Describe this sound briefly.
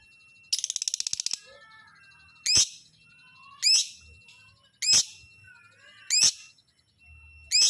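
Lovebird calling.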